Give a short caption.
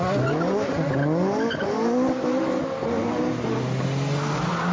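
Modified cars accelerating hard past one after another, engines revving up and falling back through the gears.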